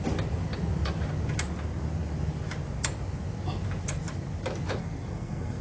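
Scattered light clicks and taps of a screwdriver and hands on metal parts around the alternator of an engine that is switched off, with one sharper click about three seconds in, over a low steady hum.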